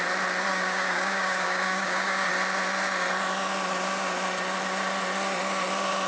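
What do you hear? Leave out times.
Countertop electric blender motor running under load, liquidizing guava paste and guaraná soda into a thick cream. It starts abruptly, cuts out for an instant just after starting.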